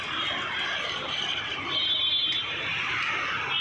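Steady roadside mechanical and traffic noise, with two short high-pitched tones, one about two seconds in and another near the end.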